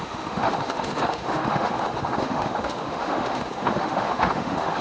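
Riding noise from a first-generation Yamaha NMAX scooter under way: wind rushing and buffeting over the microphone in uneven surges, with road and engine noise beneath.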